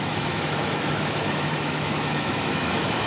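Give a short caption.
Boeing 737-300's CFM56 turbofan engines at takeoff thrust: a steady jet roar with a high fan whine, as the airliner rolls, lifts off and climbs away.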